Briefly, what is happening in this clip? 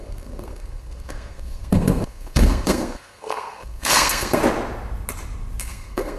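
Floorball stick striking a plastic floorball and the ball bouncing and knocking on a wooden parquet floor.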